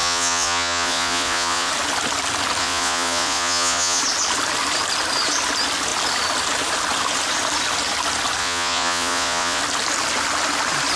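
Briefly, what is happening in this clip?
Shallow stream running over flat rock: a steady, even sound of flowing water.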